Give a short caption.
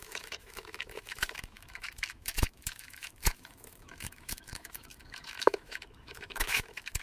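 Plastic wrapping on a parcel being torn open and crumpled by hand, in irregular crinkling rustles and short rips.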